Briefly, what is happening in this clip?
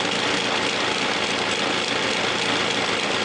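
Briggs & Stratton 250cc single-cylinder engine on a Craftsman 22-inch snow thrower running steadily after an engine and carburetor rebuild.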